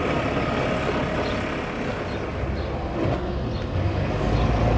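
Diesel tractor engines running as tractors drive through the yard. The low engine sound grows louder over the last second or so as another tractor comes closer.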